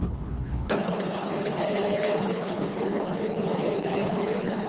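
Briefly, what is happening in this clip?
Outdoor street background with a steady low engine rumble of traffic.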